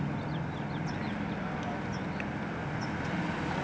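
Steady street traffic noise with a car engine's low hum, and a few faint short high chirps scattered through it.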